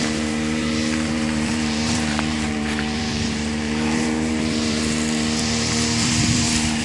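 Petrol brush cutter's small engine running at a steady speed, an even drone that doesn't rev up or down.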